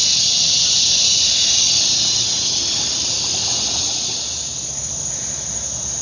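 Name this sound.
cricket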